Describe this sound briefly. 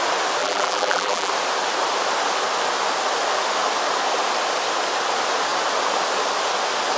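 Mountain stream water running over rocks, a steady rush.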